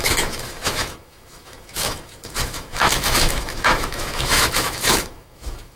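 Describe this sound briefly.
Cardboard box of Bowman's Best baseball cards being opened by hand and its foil-wrapped packs pulled out: a handful of short, faint rustles and light knocks with quiet gaps between them.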